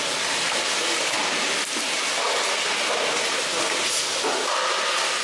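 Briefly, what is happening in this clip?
Wet slapping and scrubbing of large squid mantles on a wet steel processing table, with repeated short slaps over a steady hiss of water and plant noise.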